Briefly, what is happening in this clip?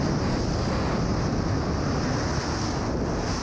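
Steady, loud rush of airflow over a wingsuit pilot in freefall, buffeting the microphone as wind noise, with a slight flutter.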